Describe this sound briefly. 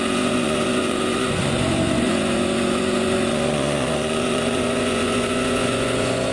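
Ducati 848's L-twin engine under hard riding, picked up by a camera on the bike: the engine note climbs and falls through the corners, with several abrupt breaks in pitch as gears change, over a steady rush of wind.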